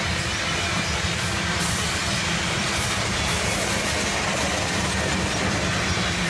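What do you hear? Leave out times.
Covered hopper cars of a freight grain train rolling past: a steady rumble of wheels on rail, with occasional clicks.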